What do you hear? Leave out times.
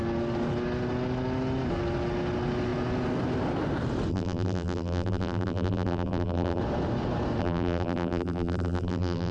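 Ducati Panigale V4 R WorldSBK superbike's V4 engine heard onboard at full throttle.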